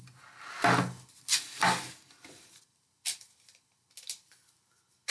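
Two knocks about a second apart as a plastic milk bottle and other groceries are put down on a table, then a few faint clicks of packaging being handled.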